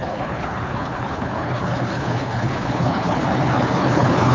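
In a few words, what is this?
car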